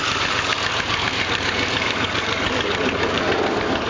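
Farm tractor's diesel engine running steadily with an even, rapid beat, heard close up from on the tractor.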